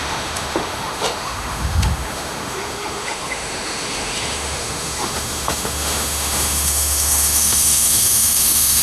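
Ribeye steak sizzling in a frying pan on a camp stove. The hiss stays steady and gets louder over the last few seconds, with a few faint clicks early on.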